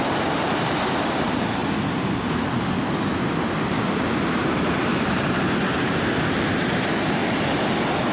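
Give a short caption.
Rough sea surf breaking and washing up a sandy beach.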